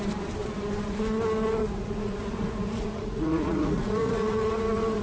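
Honeybees buzzing faintly: a steady hum whose pitch rises and falls a little at times.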